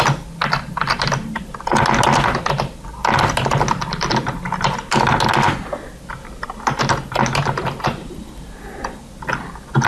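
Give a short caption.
Typing on a computer keyboard.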